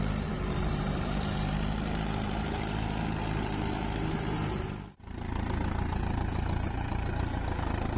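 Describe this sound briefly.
Diesel tractor and hydraulic excavator engines running.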